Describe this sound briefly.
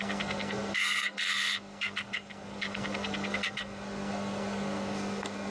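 Soft-serve ice cream machine running with a steady hum while strawberry soft serve is dispensed into a cone.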